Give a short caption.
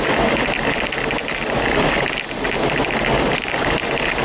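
Vehicle driving on a rough dirt road, its engine and the road and wind noise rumbling and rattling together.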